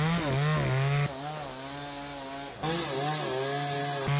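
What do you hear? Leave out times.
Stihl chainsaw cutting through the trunk of a dead coconut palm.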